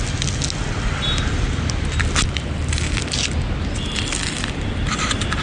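Handling noise: scattered light clicks and scrapes, with one sharp tap about two and a half seconds in, over a low steady outdoor rumble.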